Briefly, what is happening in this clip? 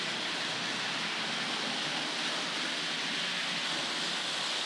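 Hornby Dublo A4 Pacific model locomotive, with its horseshoe-magnet motor, running at speed with tinplate LNER coaches on tinplate track: a steady rushing rattle of wheels on metal rails.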